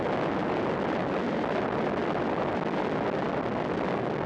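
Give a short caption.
Steady loud rush of wind noise and engine drone from a Cessna 205 single-engine plane in flight, descending on approach to a runway, heard from a camera mounted outside the plane. The engine is the plane's six-cylinder piston engine.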